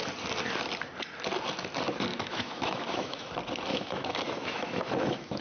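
Cardboard and plastic bubble wrap rustling and crinkling as packing is handled and pulled out of a shipping box, with many irregular crackles, scrapes and small knocks.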